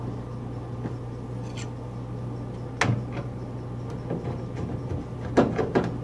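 A few sharp clicks and knocks as the gas range's control panel is handled and pushed back into place: one about three seconds in and a cluster around six seconds, over a steady low hum.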